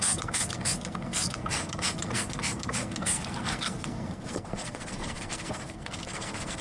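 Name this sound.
rubbing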